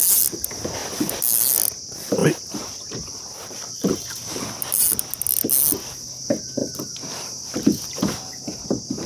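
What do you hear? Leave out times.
Close handling noise: clothing rustling and rubbing against the camera, with scattered clicks and knocks on the plastic kayak and several brief louder scrapes, over a steady high-pitched drone.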